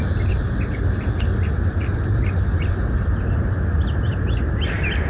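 A bird chirping in a run of short, high chirps, busier in the last couple of seconds, over a steady low rumble of outdoor ambience.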